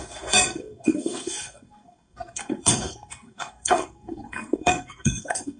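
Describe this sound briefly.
Spoon and fork clinking and scraping against a plate during eating, in scattered short clinks.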